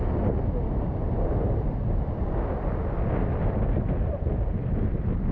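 Steady wind buffeting the microphone, with sea surf breaking and washing over the rocks of a jetty.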